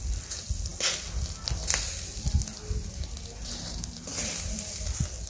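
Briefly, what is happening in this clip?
Small squid sizzling in a wire grilling basket over a charcoal fire: a steady hiss broken by a few sharp crackles.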